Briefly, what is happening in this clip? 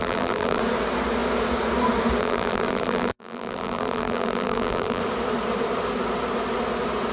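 A honeybee swarm buzzing steadily and densely, many bees fanning their wings as they scent to draw the rest of the swarm into a box.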